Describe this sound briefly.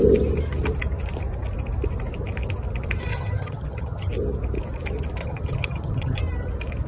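Eastern gray squirrel chewing a strawberry.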